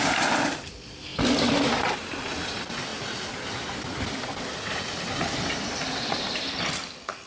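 Mountain bike tyres rolling and skidding over loose, dusty forest dirt as the rider passes close by, with a sharp knock about a second in. After that, a steadier rolling hiss with a few small clicks.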